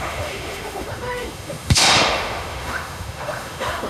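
A single gunshot about halfway through, with a short echo trailing off. This is the shot fired to mark a thrown bird for a retriever's marked retrieve.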